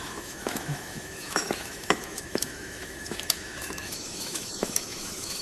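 Footsteps on twigs and leaf litter: scattered, irregular sharp clicks and crackles over faint outdoor ambience at night.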